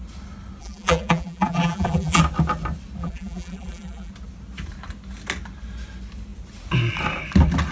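Handling noise from a small metal turntable tonearm being turned over in the hand: a cluster of sharp clicks and knocks, the loudest about two and a half seconds in, a single click later, and rubbing near the end.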